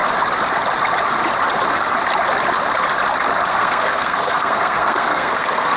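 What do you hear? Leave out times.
A small creek's water spilling over a low rock ledge into a shallow pool: a steady, unbroken splashing rush.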